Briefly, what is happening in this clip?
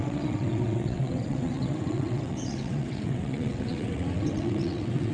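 Steady outdoor background noise with faint, scattered bird chirps.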